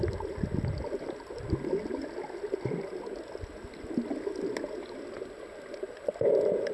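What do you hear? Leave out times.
Muffled underwater sound of water moving around a camera housing: irregular gurgles and swells.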